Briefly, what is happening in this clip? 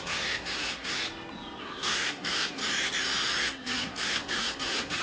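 Aerosol can of 3M Hi-Strength 90 contact spray adhesive hissing in quick pulsing sweeps as a coat is sprayed onto upholstery material and its panel.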